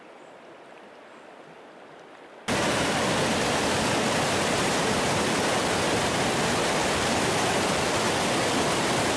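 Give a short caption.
Stream water flowing.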